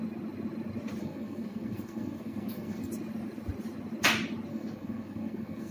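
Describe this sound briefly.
Sharp plastic clicks and snaps from a Honda Accord remote key fob's shell being pried open and handled: about four distinct clicks.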